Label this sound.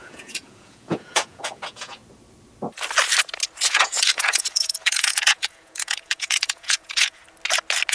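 hand tools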